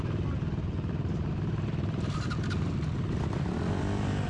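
A pack of dirt bikes and sport ATVs running together in a loud, continuous engine din. About three and a half seconds in, one engine revs up and back down.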